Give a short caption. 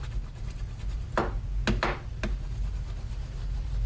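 Scratchy rubbing strokes of a copper printing plate being abraded and polished by hand.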